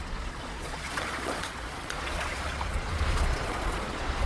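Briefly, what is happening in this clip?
Small waves lapping on a sandy beach.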